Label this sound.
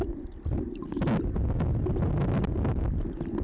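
river water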